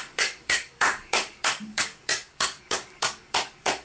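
A steady run of sharp, evenly spaced strikes, about three a second, each dying away quickly.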